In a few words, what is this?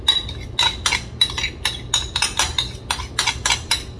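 spoon and bowl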